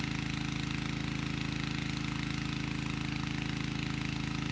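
A machine running steadily: a low, even drone with a fast pulse, like a small engine or motor at idle.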